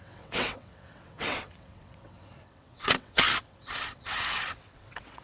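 A string of short scraping and rustling noises with a sharp click about halfway through, as hands and a tool work at the rough bark of an elm log to get at screws buried in it.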